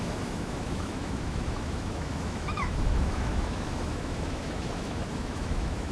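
Wind buffeting the microphone as a steady low rumble, swelling briefly about two and a half seconds in, with one short animal call at the same moment.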